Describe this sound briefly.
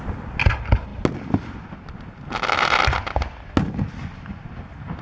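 Aerial fireworks shells bursting.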